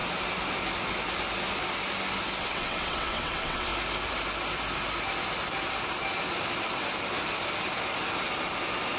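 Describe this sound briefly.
Steady wind rush and road noise of a motorcycle at about 80 km/h, heard through a helmet-mounted camera. Beneath it, the Honda ST1300 Pan European's V4 engine runs faintly.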